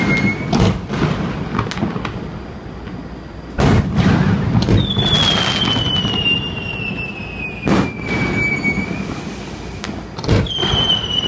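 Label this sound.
fireworks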